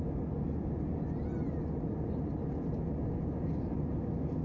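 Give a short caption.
Steady cabin noise of an Airbus A320 airliner in cruise: an even, low rush of airflow and engine sound.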